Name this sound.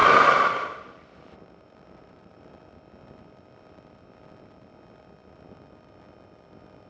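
intercom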